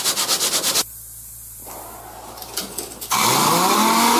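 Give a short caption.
Hand sanding with a block pad over the repaired patch of a truck fender, in quick rasping strokes. After a short break, a pneumatic random-orbital (DA) sander starts and runs steadily on the panel, its whine wavering in pitch as it is pressed and moved.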